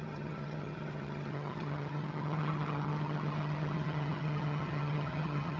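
Range Rover engine heard from inside the cabin while driving through snow; about a second in its note steps up and grows steadily louder as it accelerates.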